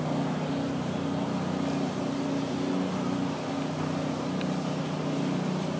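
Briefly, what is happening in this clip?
Steady low hum.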